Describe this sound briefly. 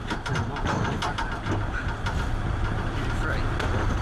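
A truck engine running steadily as the traffic management vehicle creeps along.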